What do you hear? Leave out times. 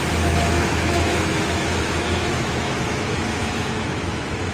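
Steady road traffic noise from passing cars and container trucks.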